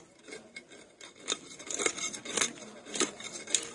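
A puti fish being cut against an upright bonti blade, a run of short crisp scraping cuts and clicks, irregular, with a few louder ones in the second half.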